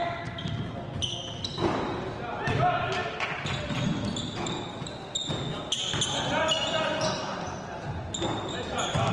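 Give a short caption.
A basketball game in a gym: a ball bouncing on the hardwood floor amid players' indistinct shouts and calls, all echoing in a large hall.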